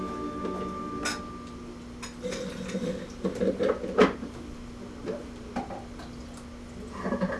tea cafe house, Kokedera, Kyoto, Japan - again, rivers